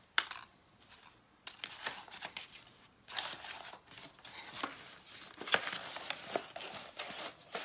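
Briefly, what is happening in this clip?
Black cardstock gift box rustling, scraping and clicking as its flaps are folded and pressed closed by hand, in uneven bursts.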